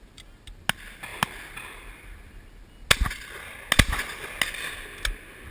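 Shotguns firing on a pheasant shoot: about seven sharp shots at irregular intervals, the two loudest a little after two and a half and three and a half seconds in, over a light hiss.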